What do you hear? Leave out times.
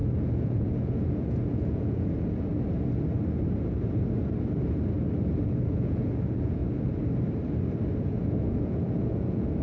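Road noise inside a car cruising at highway speed: a steady low rumble of tyres and engine.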